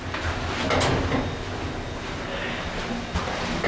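2007 ThyssenKrupp hydraulic elevator starting its run, heard from inside the cab: a single thump about a second in, then a steady running noise as the car travels.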